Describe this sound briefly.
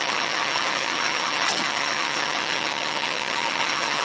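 Ready-mix concrete truck's diesel engine running steadily.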